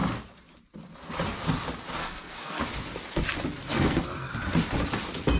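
Plastic air-pillow packing crinkling and rustling as it is pulled out of a cardboard box, with the box being handled and a sharp knock near the end.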